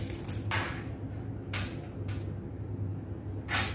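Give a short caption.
Scattered short scrapes and taps of hand tools on a thin aluminium ceiling panel as a pencil marks it and a spirit level is handled.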